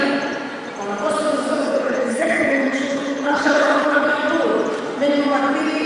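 A woman's voice speaking steadily into a microphone, amplified through the hall's public-address system.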